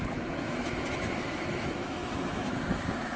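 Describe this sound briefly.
Yanmar YH850 combine harvester running while grain is discharged from its outlet into sacks: a steady mechanical din from the diesel engine and threshing and unloading works.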